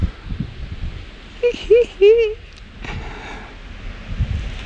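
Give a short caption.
Wind buffeting a handheld camera's microphone, with handling knocks and faint voice sounds.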